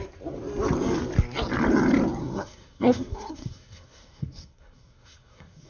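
Rottweilers growling in rough play: a dense, rumbling growl for the first two and a half seconds, a short sharp sound about three seconds in, then quieter stretches with light clicks.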